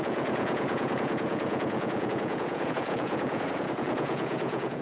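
Automatic gunfire in a long, unbroken stretch of rapid shots.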